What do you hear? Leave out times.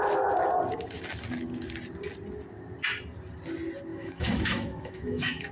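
Animal shelter kennel ambience: scattered sharp clicks and knocks.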